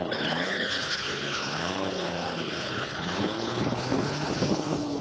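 Porsche drifting on a wet skid pad: its engine revs rise and fall over and over while the tyres hiss and skid across the wet tarmac.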